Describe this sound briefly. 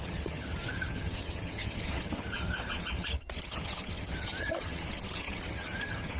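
Outdoor rural ambience: short bird chirps come several times over a steady high-pitched background hiss.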